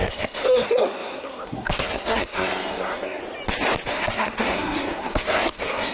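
A 12-shot aerial repeater firework (sky shot) firing. Its shells burst overhead in quick volleys of sharp bangs, with crackling between them.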